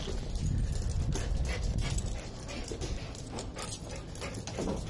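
A dog whimpering and panting, excited, over knocks and rumble from a hand-held camera being carried.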